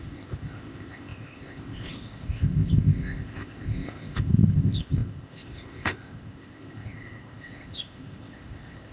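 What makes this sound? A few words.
outdoor ambience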